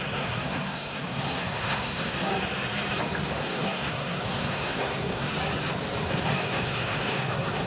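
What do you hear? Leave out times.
Full-auto band saw tissue-paper cutting machine running: steady mechanical noise from the saw, conveyor and feed mechanisms.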